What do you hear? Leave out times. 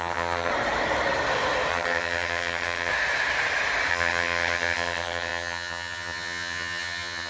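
Ganz MÁVAG class 431 electric locomotive and its passenger coaches passing close by on the rails.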